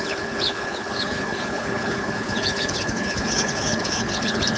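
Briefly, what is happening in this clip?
Small birds chirping, many quick high notes scattered throughout, over a steady machine-like hum.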